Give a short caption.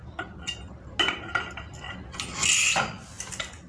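Metal clinks and knocks from the cast end cover of a monoblock water pump motor being worked down onto the motor body over the rotor shaft, as it is lined up and seated.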